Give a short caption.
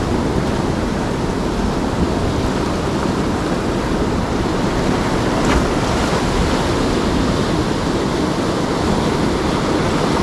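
Ocean surf washing steadily onto the shore, with wind rumbling on the microphone.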